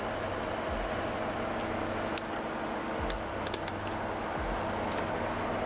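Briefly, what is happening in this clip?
Jeep Wrangler Rubicon's engine running steadily at low speed as it crawls over a muddy, rutted trail, with a few brief sharp clicks.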